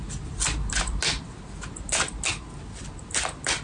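A tarot deck shuffled by hand: a faint, irregular series of short card snaps and slides.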